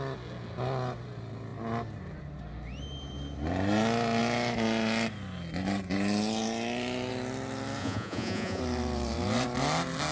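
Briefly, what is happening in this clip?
Engines of air-cooled Volkswagen Beetle-based dirt-track race cars revving hard, their pitch climbing through each gear and dropping at the shifts.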